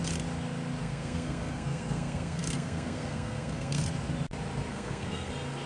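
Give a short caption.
A steady low mechanical hum, with a few short, sharp clicks scattered through it.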